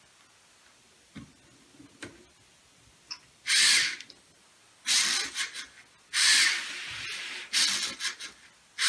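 Lego Mindstorms motors whirring in short bursts, about four times, roughly a second and a half apart, as they pull ropes to squeeze a resuscitator bag. A few faint clicks come first.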